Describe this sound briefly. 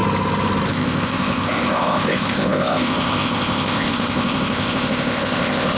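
Boat motor running steadily at slow trolling speed, a constant hum with a higher steady tone above it.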